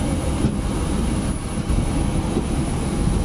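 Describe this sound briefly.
Steady loud rumble and hiss of jet aircraft on an airport apron, with scattered light clanks of footsteps on a metal boarding stairway.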